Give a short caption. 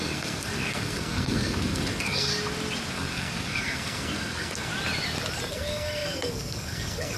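Forest ambience full of wild animal calls: many short, high chirps throughout.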